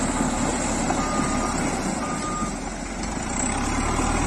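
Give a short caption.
A JCB 3CX backhoe loader's diesel engine runs steadily under load as the machine drives through shallow river water, with the water churning around its wheels and bucket.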